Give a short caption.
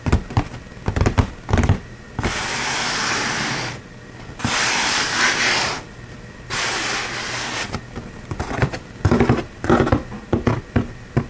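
Fingertips tapping and fingernails scratching and tracing on the lid of a cardboard Adidas shoe box. Runs of quick, light taps alternate with stretches of soft scratching.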